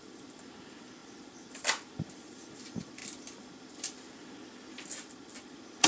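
A handful of scattered short clicks and rustles over faint room tone, with one dull low knock among them; the sharpest click comes about five and a half seconds in.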